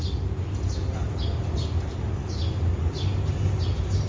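Birds chirping in short, repeated downward notes over a steady low rumble from a diesel locomotive approaching with a train.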